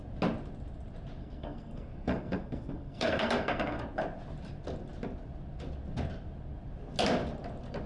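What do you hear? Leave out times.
Foosball table in play.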